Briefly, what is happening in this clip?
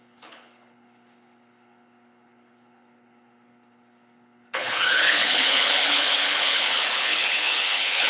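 Miter saw started and brought down through a wooden board.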